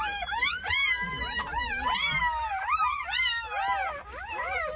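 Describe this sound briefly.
A litter of newborn Jindo puppies crying and squealing without pause, many thin, high, wavering cries overlapping one another.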